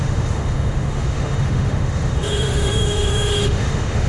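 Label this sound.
ferry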